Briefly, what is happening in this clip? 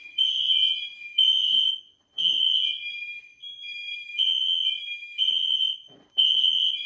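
Fire alarm horns of a home-installed fire alarm system sounding on test in the code-3 temporal pattern: pulsed beeps in groups with short pauses between. Two horns of different pitch sound slightly out of step.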